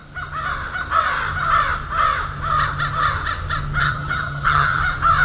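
Birds calling over and over, harsh cawing calls about three a second, over a steady low hum.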